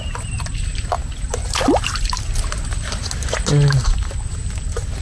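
Scattered clicks and light wet sloshing as a mud crab is gripped with metal tongs and lifted from the mud, over a steady low wind rumble on the microphone, with a brief voiced exclamation about two-thirds of the way in.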